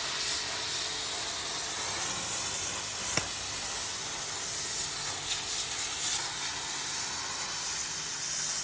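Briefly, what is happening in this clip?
Pressure washer's high-pressure water jet blasting grime off a masonry wall, a steady loud hiss.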